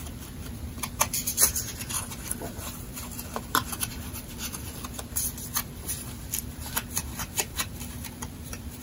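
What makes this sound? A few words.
ink blending tool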